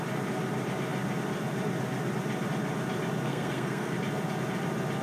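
Steady machine hum with a hiss, even throughout.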